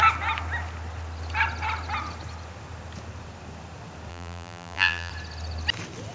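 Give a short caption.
Footsteps and scuffling of people running and crawling on grass, with a few groups of short high-pitched calls.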